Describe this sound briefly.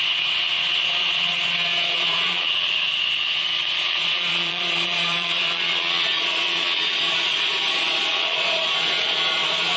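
Angle grinder cutting through sheet-metal ductwork: a steady high-pitched whine with a lower tone that wavers as the wheel works in the metal.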